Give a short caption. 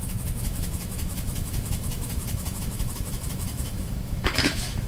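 Dried basil shaken out of a shaker-top spice jar.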